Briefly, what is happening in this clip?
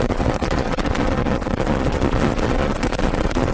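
Motorcycle cruising at motorway speed: a steady engine hum under heavy wind and road rush.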